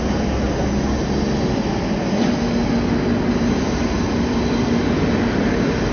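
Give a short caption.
Busy city road traffic.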